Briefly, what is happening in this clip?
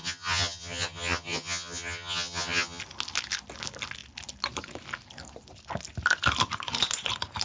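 Close-miked biting and chewing of spicy marinated raw crab (yangnyeom gejang), the shell crunching and cracking in dense, quick crackles.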